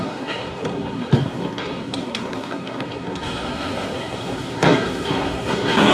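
Restaurant kitchen background with faint clinks and a single sharp knock about four and a half seconds in, then a loud rushing hiss that starts abruptly near the end.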